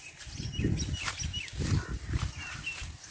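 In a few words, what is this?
bird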